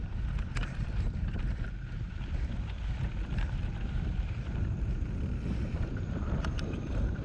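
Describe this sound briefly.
Loud, steady wind noise buffeting the microphone, with a low rumble and scattered sharp clicks and rattles.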